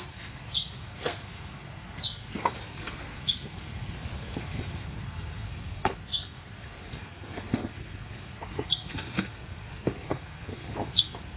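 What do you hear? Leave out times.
A steady high drone of insects in the bush over a low rumble.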